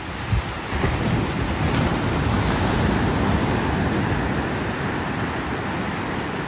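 Ocean surf breaking and washing onto a sandy beach, a steady rushing wash with wind rumbling on the microphone.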